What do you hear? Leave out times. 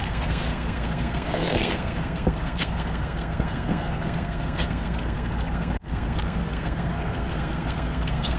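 People eating khanom jeen rice noodles with chopsticks: slurping noodles, with scattered light clicks of chopsticks against ceramic bowls, over a steady low hum.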